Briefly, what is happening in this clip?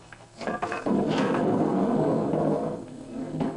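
Pool balls clacking on a bar-size pool table: sharp ball-on-ball hits and knocks.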